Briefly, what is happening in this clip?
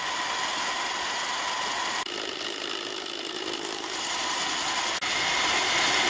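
Milling machine running with a single-point fly cutter cutting gear teeth into a small steel blank on a dividing head, taking the teeth to full depth.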